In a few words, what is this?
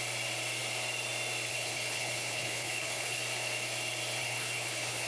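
lathe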